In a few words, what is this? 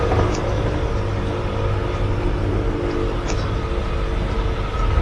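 traffic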